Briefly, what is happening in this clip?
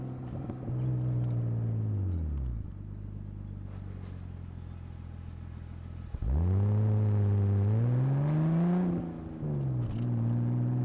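Exhaust of a Nissan Skyline R31's RB25DET Neo turbocharged straight-six, heard from right at the tailpipe, pulling through the gears: the note climbs under acceleration and drops sharply at each gear change.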